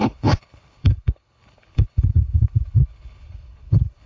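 A run of irregular, close low thumps and a few sharp knocks, denser for about a second in the middle, typical of a phone's microphone being handled and bumped as it is moved about.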